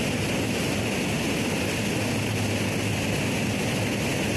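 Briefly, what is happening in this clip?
Rushing water from a waterfall and river, a steady loud noise with no breaks.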